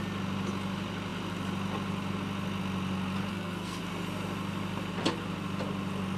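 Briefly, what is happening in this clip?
JCB backhoe loader's diesel engine running steadily while the backhoe digs soil and loads it into a tractor trolley.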